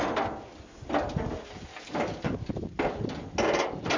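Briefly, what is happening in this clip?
Crumpled sheet-metal hood of a demolition-derby Chevy truck being wrestled open: loose, rattling clanks and scraping of bent metal in four bursts with short pauses between.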